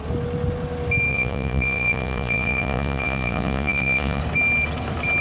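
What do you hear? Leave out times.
Takeuchi TL140 skid steer's Isuzu four-cylinder turbo diesel running steadily.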